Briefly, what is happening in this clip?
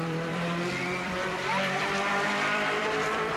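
Rally car engines revving hard.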